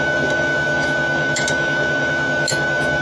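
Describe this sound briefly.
MKS Cirrus 2 RGA mass analyser running.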